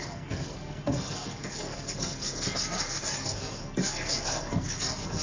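Floured hands rubbing and working dough around the sides of a stainless steel mixing bowl: a soft scraping and rustling, with two light knocks.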